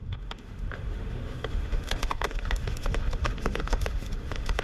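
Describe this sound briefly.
Harness-mounted action camera on a walking bull terrier, jostled by the dog's steps: a dense run of irregular clicks, knocks and rattles over a low rumble of wind and handling noise.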